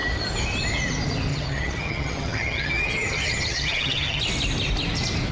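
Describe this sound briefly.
Several wild birds singing and chirping, with repeated short whistles and twittering phrases, over the steady rush of a shallow rocky stream.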